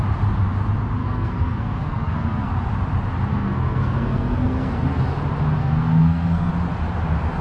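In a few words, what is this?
traffic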